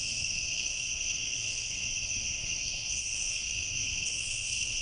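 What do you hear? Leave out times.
Night insect chorus: crickets trilling in a continuous, steady high drone.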